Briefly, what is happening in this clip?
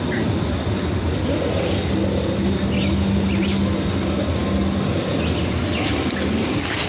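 Honeybees buzzing steadily as they work the corn tassels, a continuous low drone, with leaves brushing and a few small clicks over it.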